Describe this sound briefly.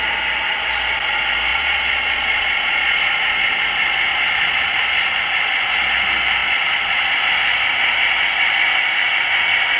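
DCC sound-equipped model diesel locomotive, its small onboard speaker playing a running diesel engine under way, mixed with the hiss and clatter of the model coaches rolling over the track.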